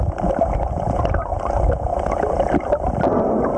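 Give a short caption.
Steady, muffled underwater rushing and gurgling of water, picked up by a camera submerged in the sea.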